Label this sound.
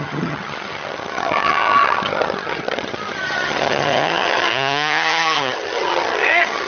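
motorcycle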